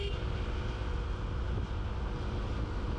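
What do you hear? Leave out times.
Steady rumble of a motorcycle's engine and wind while riding along at road speed. A horn honks four short times.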